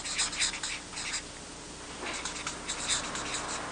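Felt-tip marker scratching across flip-chart paper in quick short strokes as a name is written, with a brief pause about halfway through.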